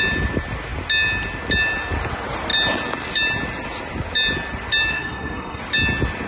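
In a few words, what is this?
crossing bell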